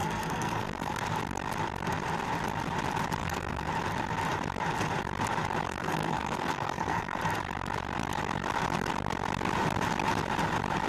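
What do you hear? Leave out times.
Skoda Octavia TDI driving at speed on asphalt, heard from beside the front wheel: a steady rush of tyre and road noise with a low rumble under it, growing slightly louder over the stretch.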